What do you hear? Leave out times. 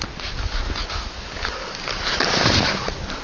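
Skis sliding through deep snow, heard through a camera worn by the skier: a loud rush of snow that dies away in the first moment.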